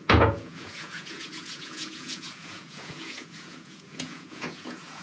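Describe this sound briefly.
Hands splashing water onto the face and rubbing it at a sink after shaving, in a dense, irregular run of splashes.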